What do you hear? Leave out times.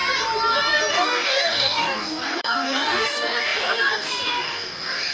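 A group of young children shouting and chattering at once while playing, many high voices overlapping and rising and falling in pitch.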